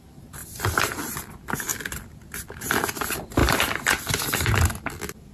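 A packaged plastic pouch crinkling and rustling as it is handled, in irregular bursts that are loudest about two and a half to four and a half seconds in.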